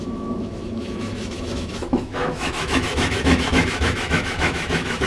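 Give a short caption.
A small wooden knob rubbed back and forth by hand on a grey non-woven abrasive pad, making a scratchy rubbing in quick strokes.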